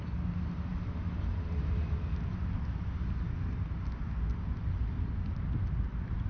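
Steady low outdoor rumble with a faint haze of background noise, unchanging throughout.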